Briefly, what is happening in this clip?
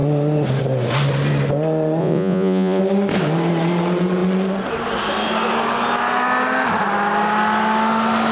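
Rally cars at full throttle on a tarmac stage, one after another, their engines revving up and dropping back with each gear change.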